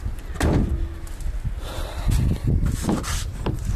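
A car body panel slams shut about half a second in, with a short metallic ring after it. Footsteps follow, then a sharp latch click near three seconds as a car door is opened.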